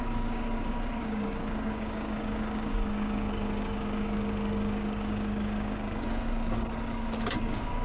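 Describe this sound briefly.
Massey Ferguson tractor's diesel engine running, heard from inside its cab.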